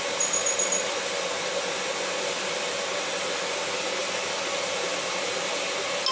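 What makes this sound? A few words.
water tap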